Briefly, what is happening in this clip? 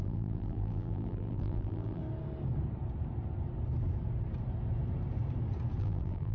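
Mercedes-Benz W211 E220 CDI's 2.2-litre four-cylinder diesel heard from inside the cabin, accelerating hard on automatic kickdown.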